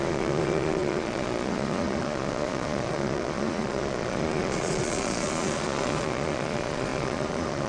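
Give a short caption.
Motor-driven wire brush wheel running with a steady hum.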